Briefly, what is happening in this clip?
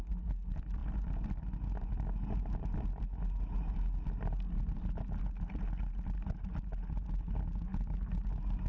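A loud, steady low rumble of wind buffeting an action camera's microphone during a downhill mountain-bike ride. It is peppered with frequent small knocks and rattles as the bike rolls over the bumpy grass track.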